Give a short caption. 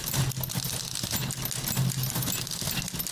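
Several manual typewriters, among them an Olympia, typed together as a percussion ensemble: a dense, continuous clatter of keys striking.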